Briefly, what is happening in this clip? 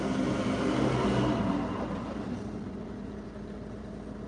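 Heard from inside a car's cabin: a steady low engine hum while the car waits at a junction, with other cars passing outside.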